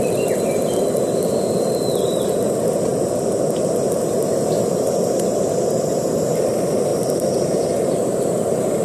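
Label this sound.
outdoor ambience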